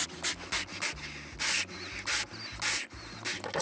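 A person breathing in and out of a balloon: a quick, irregular series of short airy breath hisses, some a little longer than others.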